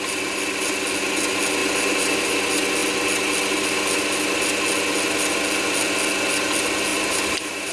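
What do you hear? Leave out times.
Chinese mini lathe running, its motor and headstock gears giving a steady whine with several fixed tones.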